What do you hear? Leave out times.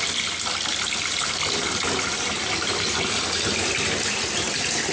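Water running steadily from the bath tap into a filling bathtub.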